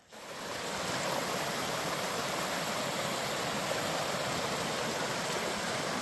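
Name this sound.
creek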